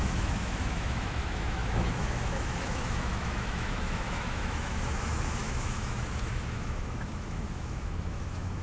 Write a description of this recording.
Standing in front of Patati Patata